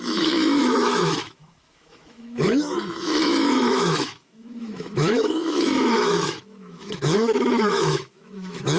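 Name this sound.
tiger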